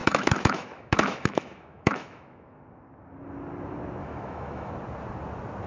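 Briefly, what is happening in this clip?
A string of firecrackers going off.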